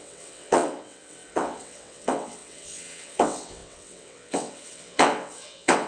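An adult's ankle boot on a toddler's foot knocking on a ceramic tile floor as she walks, about eight hard heel strikes at an uneven pace of roughly one a second, each with a short ringing tail.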